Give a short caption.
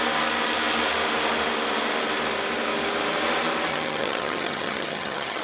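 Eagle XF quadcopter drone hovering.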